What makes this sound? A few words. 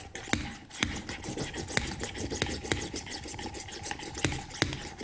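French press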